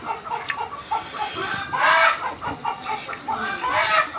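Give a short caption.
Chickens clucking.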